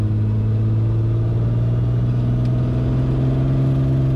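Continental IO-550-B six-cylinder engine and propeller of a Bonanza heard from inside the cockpit, a steady drone that rises in pitch over the first few seconds as takeoff power comes up.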